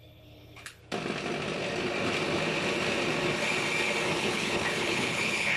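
SilverCrest countertop blender: a click of its speed dial, then the motor starts about a second in and runs steadily, liquidising chunks of aloe vera leaf with honey and whisky, before cutting off near the end.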